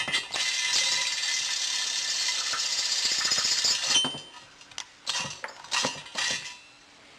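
Electric drill running for about three and a half seconds, reaming out a header-flange bolt hole that the coating had left slightly too tight. After it stops come a few scattered metal clicks and knocks.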